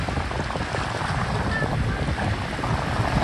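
Helicopter flying low as it comes in to land, a steady rotor and engine noise with a low, uneven chop, mixed with wind buffeting the microphone.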